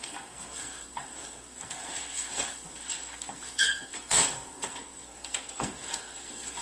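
A heavy hardwood tabletop being tilted down onto a wooden island base: a short squeak about three and a half seconds in, then a loud wood-on-wood knock as it lands, with fainter knocks and rustles around it.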